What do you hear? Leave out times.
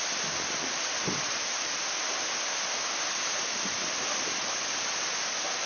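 Steady rushing of a muddy flash-flood torrent.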